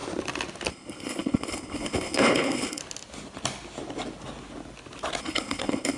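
Plastic packing straps on a cardboard box being cut with a small blade: scratching and rustling against the cardboard, a loud snap about two and a half seconds in, a sharper click about a second later, and a quick run of small clicks and scrapes near the end.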